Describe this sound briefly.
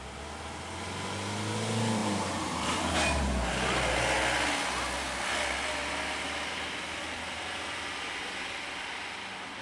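Small road vehicle engines passing close.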